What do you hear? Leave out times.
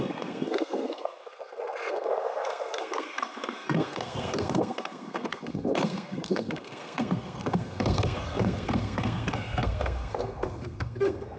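Skateboard wheels rolling down the screwed-down panel surface of a mega ramp: a steady rolling noise with many sharp clicks and knocks as the wheels cross the panel seams.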